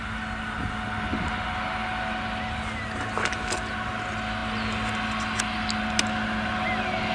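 Claas Jaguar forage harvester running at full throttle while chopping whole-crop silage, a steady engine drone with a constant hum that grows slowly louder, together with the tractor hauling the trailer alongside. A few sharp ticks about three and a half and five and a half seconds in.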